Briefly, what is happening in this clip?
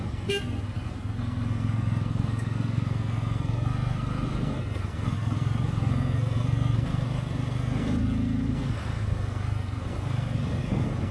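Bajaj Pulsar N250's single-cylinder engine running at low revs as the motorcycle is ridden slowly.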